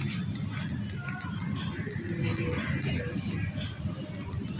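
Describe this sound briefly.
Pen drawing short strokes on paper.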